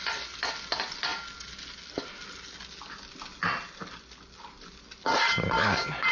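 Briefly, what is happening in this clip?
Stir-fried beef and broccoli sizzling in a wok.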